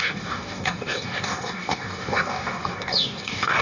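Large black dog panting with its mouth open after a long drink of water, with scattered short clicks. A single short falling whistle sounds about three seconds in.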